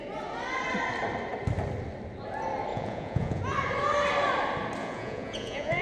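Volleyball rally in a large gym: the ball is struck with dull thumps, twice in the middle of the stretch, amid shouting voices of players and spectators.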